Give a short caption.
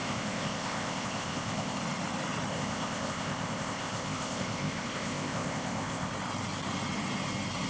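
Bell 407 helicopter running on the ground: its turboshaft engine and turning rotor make a loud, steady noise with a thin high tone over it.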